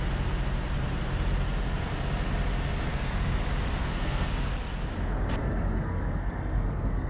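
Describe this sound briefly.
Steady low drone of idling diesel truck engines.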